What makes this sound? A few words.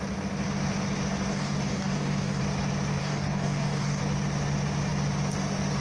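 dump truck engine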